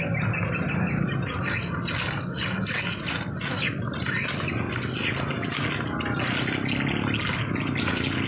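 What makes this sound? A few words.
swiftlet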